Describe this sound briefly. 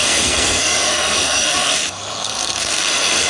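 Angle grinder with a thin cut-off wheel cutting slits into the steel rivet heads of a rusty truck frame crossmember, so the heads can be sheared off.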